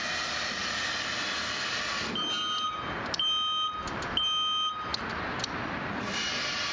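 JLG 2646 electric scissor lift lowering its platform: a steady noise with the descent alarm beeping three times, about once a second, near the middle.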